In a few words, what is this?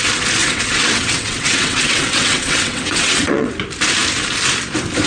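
plastic bag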